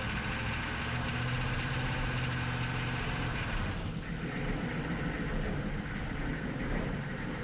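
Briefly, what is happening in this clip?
Scattered clicks and knocks.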